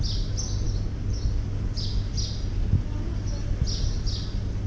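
A small bird chirping again and again, short high falling chirps often in pairs, about one burst a second, over a steady low hum.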